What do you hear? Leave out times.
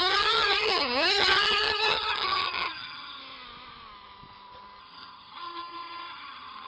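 Traxxas Rustler RC truck's motor running steadily.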